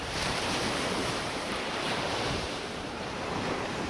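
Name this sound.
ocean waves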